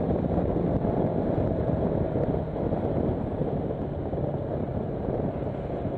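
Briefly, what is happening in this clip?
Kawasaki Versys motorcycle on the move, its engine running under heavy wind rush on the microphone.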